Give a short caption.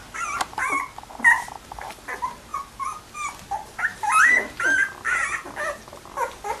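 A litter of 13-day-old golden retriever puppies whimpering and squeaking.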